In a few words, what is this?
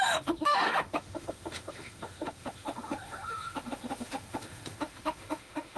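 rooster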